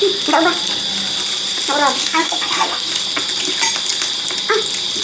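Hot dogs and sausages sizzling on an electric grill pan, with a few sharp clicks of chopsticks against the grill and several short voice-like calls, near the start and around two seconds in.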